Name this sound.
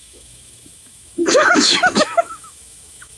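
laughter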